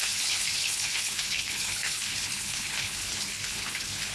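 Freshly added chopped onions frying in hot oil with mustard seeds, cumin and curry leaves in a frying pan: a steady sizzling hiss with many small crackles.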